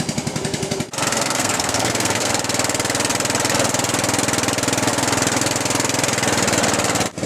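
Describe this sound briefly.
Off-road Craftsman LT1000 lawn tractor's Briggs & Stratton 16.5 hp engine running under throttle as it is driven.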